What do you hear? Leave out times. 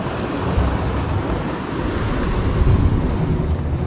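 Waves washing against a rocky shore, with wind buffeting the microphone as a steady low rumble.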